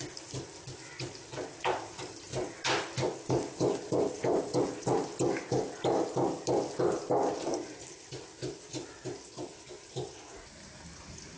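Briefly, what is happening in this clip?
Wooden pestle pounding green chillies and ginger into a paste in a stone mortar.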